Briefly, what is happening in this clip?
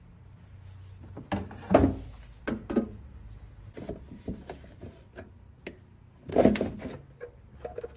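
Plastic refrigerator shelves, drawers and door bins being handled: a run of clicks, knocks and clatters over a low steady hum.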